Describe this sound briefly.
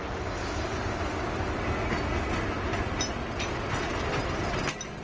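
Diesel locomotive hauling a train past at speed.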